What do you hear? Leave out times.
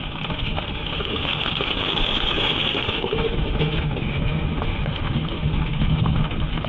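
Rabbit meat sizzling as it fries in a kazan: a steady hiss dotted with many small crackles.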